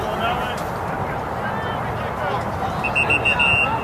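A run of four quick, high-pitched beeps about three seconds in, the loudest thing heard. Underneath is a steady open-air background with faint, distant voices.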